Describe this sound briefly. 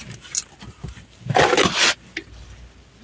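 Handling sounds at a wood cooking fire: scattered knocks and a rustling stretch.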